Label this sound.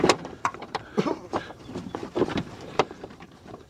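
door hinge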